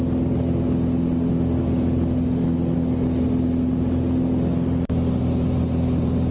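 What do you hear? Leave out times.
Single-engine light airplane's piston engine and propeller, heard from inside the cabin, running steadily at climb power with a constant drone.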